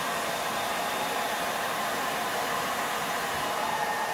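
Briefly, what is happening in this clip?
Handheld hair dryer blowing steadily, a rush of air with a constant high whine from its motor.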